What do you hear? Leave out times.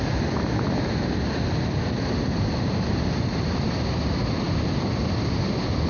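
Niagara Falls: the steady, loud rush of a huge mass of falling water, a deep, even noise with no tone in it.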